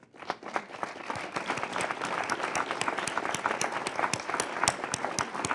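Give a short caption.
Large audience applauding.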